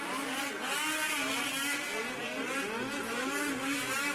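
Several snowmobile engines revving hard, overlapping, their pitch repeatedly rising and falling as the sleds accelerate and back off.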